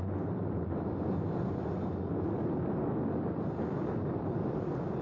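Space Shuttle main engine, a liquid-fuelled rocket engine, firing on a test stand: a loud, steady, deep roar.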